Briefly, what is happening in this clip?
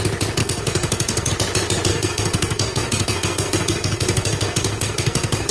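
Homemade single-cylinder engine running steadily, a rapid and even exhaust beat with no change in speed.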